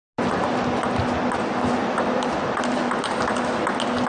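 Table tennis ball rallying: quick sharp clicks of the celluloid ball off the rubber bats and the table, coming faster as the rally goes on, over a faint steady hum of the hall. The sound starts abruptly about half a second in.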